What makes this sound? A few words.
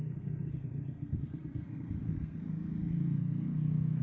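motorcycle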